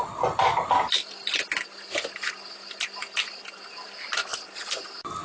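White plastic lid being fitted and closed on a hand-operated food chopper bowl: a series of irregular light plastic clicks and knocks.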